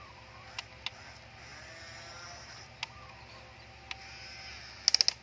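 Small electric motors of a Huina remote-control excavator whining as the boom and bucket move, the pitch rising and falling. Scattered single clicks, then a quick run of four sharp clicks near the end.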